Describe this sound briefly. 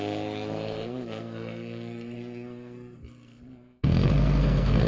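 Rally car engines at full throttle on a gravel stage, the pitch climbing and falling again and again as the cars come through.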